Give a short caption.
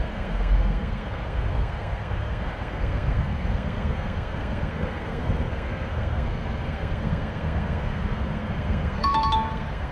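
Steady low rumble of wind on the microphone.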